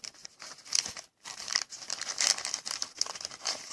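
Foil wrappers of sealed trading-card packs crinkling as a stack of them is handled and squeezed, to feel which packs are thicker, a sign of a bulky hit card inside. A run of irregular crackles with a brief pause about a second in.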